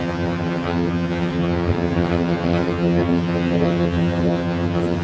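Boat engine running steadily under way, with wind buffeting the microphone.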